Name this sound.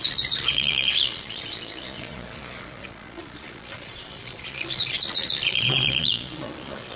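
bird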